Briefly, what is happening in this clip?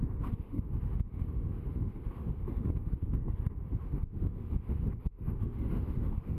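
Heavy wind rumble on the microphone of a camera mounted on a racing sailing dinghy under way, over the rush of water and spray along the hull, with occasional short knocks.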